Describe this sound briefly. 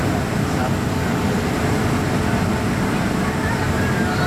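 Steady cabin noise of a Boeing 767-200ER airliner on approach, heard from a window seat over the wing: engine and airflow noise with a constant hum tone running through it.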